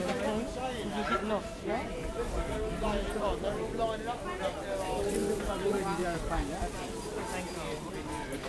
London Borough of Southwark, Greater London, UK - East Street Market - Elephant & Castle
A walk through the market
1 November 2012